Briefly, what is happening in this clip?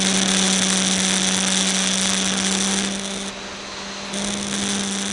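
Bixler RC plane's electric motor and propeller, heard from a camera mounted on the plane: a steady whine over loud wind rush.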